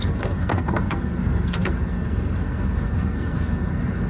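A few light clicks and taps, about five in the first two seconds, as a driver tool works the 7mm screws of a GM truck's instrument cluster against the plastic dash, over a steady low hum.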